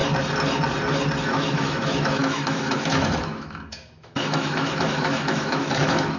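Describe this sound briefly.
Jefferson power hacksaw cutting through metal bar stock. A few light clicks come as the bar is set.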